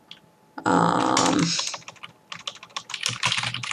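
Typing on a computer keyboard: a run of quick key clicks in the second half, with a short murmured vocal sound about a second in.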